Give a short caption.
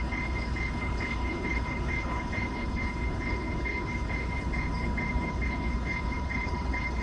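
Commuter train's diesel locomotive idling at the platform.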